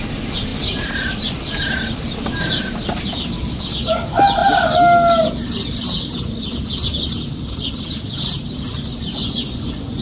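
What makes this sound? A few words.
rooster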